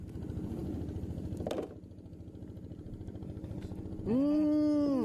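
A motor hums steadily in the background, with a sharp click just under two seconds in. Near the end comes a loud, drawn-out vocal cry that rises, holds and falls: an exclamation at the first fish strike on the line.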